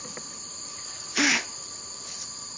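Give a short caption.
Steady high-pitched drone of chirring insects, holding two even pitches throughout. A few sharp clicks and knocks stand out over it.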